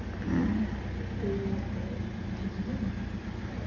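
Small box truck's engine idling, a steady low hum.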